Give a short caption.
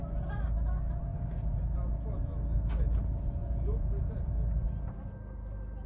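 Boat noise on deck: a heavy low rumble of wind on the microphone over a steady mechanical hum from the boat, with faint voices in the background.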